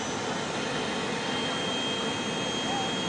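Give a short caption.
Cabin noise of a McDonnell Douglas MD-80 taxiing, heard over the wing: a steady rumble and hum from its rear-mounted Pratt & Whitney JT8D turbofans.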